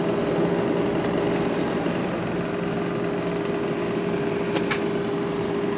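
Masking tape being peeled slowly off a freshly painted metal panel, over a steady mechanical hum with one constant tone.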